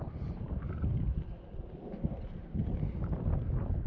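Gusty wind buffeting the microphone: an uneven low rumble that eases briefly around the middle and picks up again toward the end.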